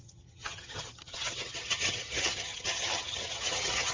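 Tissue paper crinkling and rustling as it is handled and pulled about, starting about half a second in.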